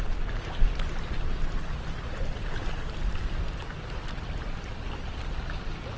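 Strong wind blowing across the camera microphone: a low, uneven rush of gusts that keeps rising and falling.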